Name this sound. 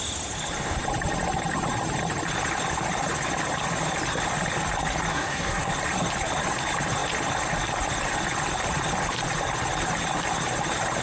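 insects, water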